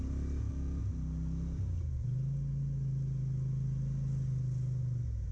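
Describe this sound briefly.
ATV engine running steadily.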